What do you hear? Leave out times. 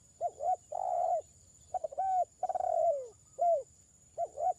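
Spotted dove cooing again and again in short phrases of three or four falling coos, one phrase after another.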